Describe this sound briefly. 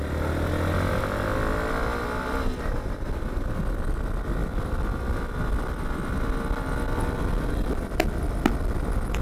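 Motorcycle being ridden, its engine running under steady wind and road noise.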